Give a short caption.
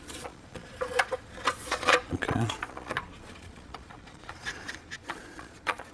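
Irregular clicks, taps and rubbing of intake parts as the Dinan snorkel is fitted to the airbox.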